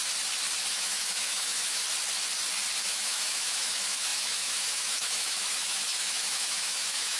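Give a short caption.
Steady rain falling on a camper van, heard from inside: an even, unbroken hiss with no thunder.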